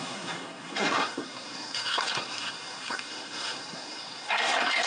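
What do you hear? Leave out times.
Restaurant-kitchen clatter: a series of clinks and knocks of crockery and utensils, with liquid splashing.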